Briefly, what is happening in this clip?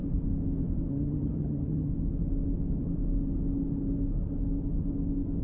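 Steady in-cabin noise of a car driving at road speed: tyre and engine noise with a low, even hum that stays constant throughout.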